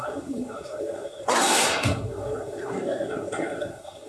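Billiard balls struck hard on a nearby table: one loud, sharp crack about one and a half seconds in that rings briefly in the hall. A low murmur of voices runs underneath.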